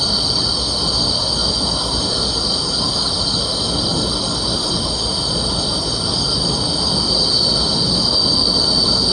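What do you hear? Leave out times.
Steady chorus of singing grass insects on a summer night: a continuous high-pitched trill that never breaks, with a fainter, higher band above it.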